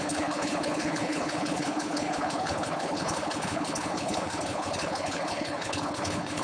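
1958 BMW R50's flat-twin boxer engine idling steadily at an even rhythm, on its first run after a full restoration.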